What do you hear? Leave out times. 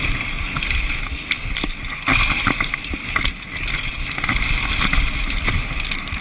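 Downhill mountain bike rolling fast down a dry dirt trail: a steady rumble of tyres and wind on the microphone, with scattered knocks and rattles from the bike over bumps.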